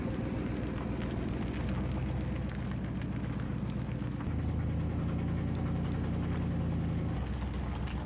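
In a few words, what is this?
pickup truck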